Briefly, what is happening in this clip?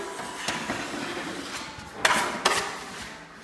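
Drywall taping knife scraping and wiping joint compound along Strait-Flex corner tape: a run of rough strokes.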